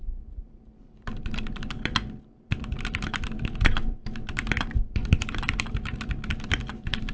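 Fast typing on a Keychron Q5 mechanical keyboard with an aluminium case, close-miked, with the microphone right over the keys: rapid strings of keystrokes. The typing starts a little over a second in, pauses briefly once or twice, and breaks off shortly before the end.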